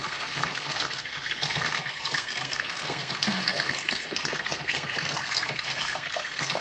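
Water running steadily from a tap into a sink, splashing as hands wash under the stream.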